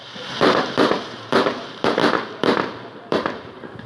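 Aerial fireworks bursting overhead: about seven sharp bangs at uneven intervals, each trailing off briefly.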